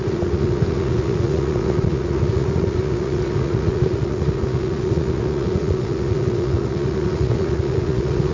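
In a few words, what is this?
outboard motor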